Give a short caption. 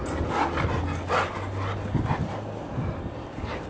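Two golden retrievers play-fighting: play growls mixed with the scuffle of their wrestling.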